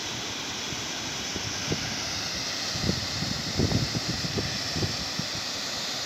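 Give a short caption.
Wind on a phone microphone: a steady rushing noise.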